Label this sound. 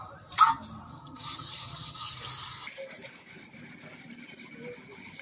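scrubbing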